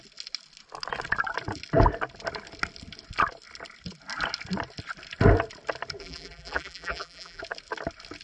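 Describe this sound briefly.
Water movement heard underwater.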